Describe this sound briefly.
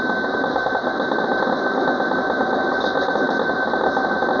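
Citadis Dualis tram-train running, heard from the cab.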